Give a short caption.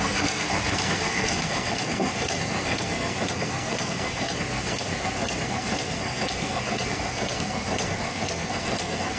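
Automatic bag-packing machine with a thermal transfer overprinter running in production.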